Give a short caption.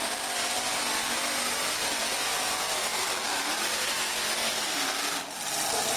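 Unlimited modified pulling tractor's engine running at full throttle under load, loud and steady.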